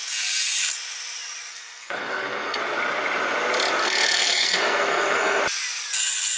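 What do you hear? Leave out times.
Hollowing tool cutting inside a spinning wooden cylinder on a wood lathe.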